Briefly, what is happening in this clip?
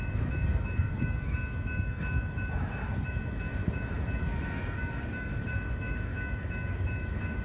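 Long freight train of double-deck cars rolling past: a steady rumble of wheels on rail with a continuous high-pitched whine held over it.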